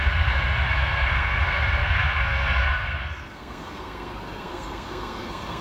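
Express passenger train running along the line at speed, a steady rush of wheel and running noise with a deep rumble, which cuts off abruptly about three seconds in. After that comes a quieter, steady railway sound that slowly grows louder as the next train approaches the junction.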